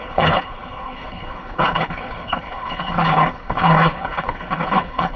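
An Ekco MPT333 transistor radio's loudspeaker gives out crackly bursts of sound that come and go at irregular intervals. This is the crackle fault the repairer places in the audio stage, since it does not vary with the volume control.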